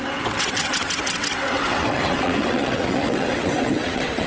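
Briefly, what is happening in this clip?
Oigawa Railway E101 electric locomotive, hauling four old passenger coaches, approaching and passing.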